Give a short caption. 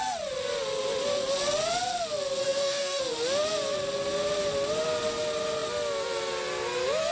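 Racerstar 2403 brushless motors and propellers of a 180 mm FPV racing quadcopter whining in flight, several close tones rising and falling together with the throttle.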